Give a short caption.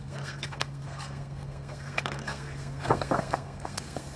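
Picture book pages being turned and handled.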